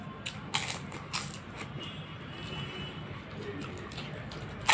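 Hollow fried fuchka (panipuri) shells cracking and crunching as they are broken open, dipped and bitten, with a few sharp cracks, the loudest near the end, over a low steady hum.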